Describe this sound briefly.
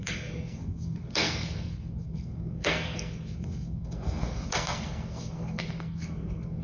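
Human joints cracking.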